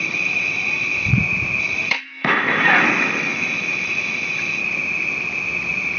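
A single shot from a .177 air rifle, one sharp crack a little over one and a half seconds in, over crickets calling steadily.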